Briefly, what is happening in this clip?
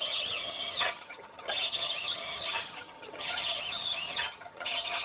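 Corded electric drill boring into the aluminium top of a fuel cell in about ten short bursts, with a squealing bit of wavering pitch.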